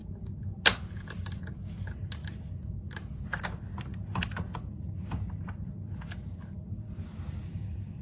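Small metal latch on a fabric folding door being worked by hand: a sharp click about half a second in, then a run of lighter, irregular clicks and rattles. A steady low hum runs underneath.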